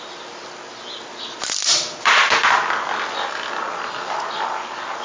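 Homemade Gauss rifle of steel ball bearings and neodymium disc magnets firing: a quick run of sharp metallic clacks as the balls snap onto the magnets in a chain, then about half a second later a louder clack followed by a rattle that dies away.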